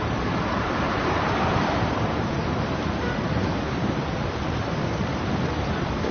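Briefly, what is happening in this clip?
Dense, steady wash of noise made from many spring-garden field recordings layered into one sound-art mix.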